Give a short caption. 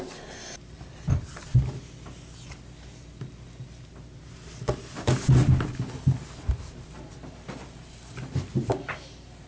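Hard small objects knocked about on a bathroom counter and sink, among them a plastic pill bottle: a series of separate knocks and rattles.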